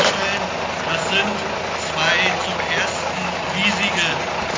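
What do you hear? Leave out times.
A steady engine hum runs throughout under the scattered voices of onlookers.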